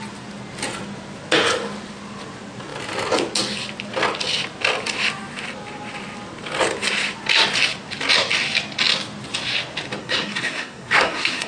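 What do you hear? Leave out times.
Scissors snipping through pattern paper.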